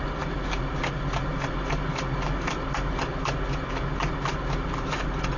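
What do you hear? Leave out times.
A deck of tarot cards being shuffled in the hands.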